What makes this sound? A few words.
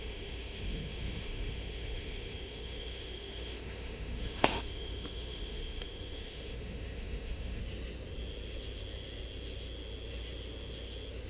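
insects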